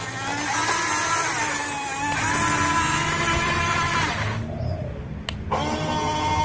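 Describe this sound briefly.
Huina RC crawler crane's small electric motors whining as it drives on its tracks, the pitch rising and falling.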